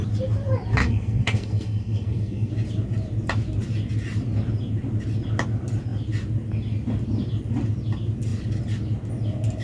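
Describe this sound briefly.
A steady low hum with a fast flutter, under faint rubbing and scattered light taps of a hand working flour in a plastic bowl.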